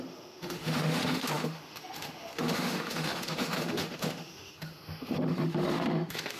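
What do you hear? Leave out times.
Plastic zip-lock bags of vegetables rustling and crinkling as they are handled and packed into a fridge, with light knocks of plastic boxes and drawers.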